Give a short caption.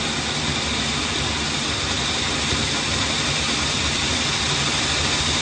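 Piko H0 S499 'Laminátka' model electric locomotive running on a rolling-road test stand, its motor and wheels whirring steadily on the brass rollers.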